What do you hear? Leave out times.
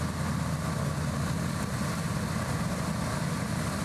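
Boeing B-17 Flying Fortress's four Wright R-1820 Cyclone radial engines idling just after start-up, a loud, steady low rumble.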